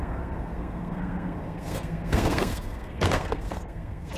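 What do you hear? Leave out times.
A low steady hum of background ambience with a handful of short, soft knocks spread through it.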